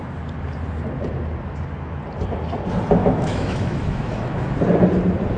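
Steady low rumble with wind noise on the microphone, and a few soft knocks and brief louder patches about three and five seconds in.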